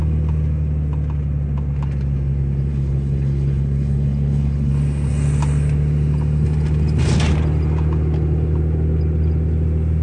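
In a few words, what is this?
car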